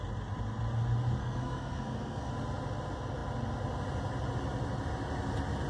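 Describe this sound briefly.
Diesel engine of a Freightliner prime mover hauling an oversize-load flat-top trailer, pulling away and accelerating past.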